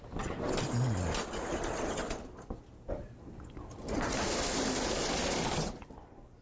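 Sliding chalkboard panels rolling along their tracks as they are pushed up and down: a loud, rough rolling noise in two long stretches, one about a second in and another from about four to six seconds, with a few knocks.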